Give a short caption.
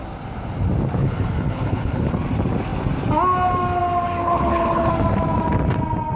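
Fire engine pulling out with its diesel engine rumbling.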